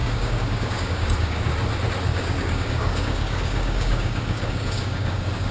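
Front-loading washing machine running a spin, a steady low rumble with a fast throb.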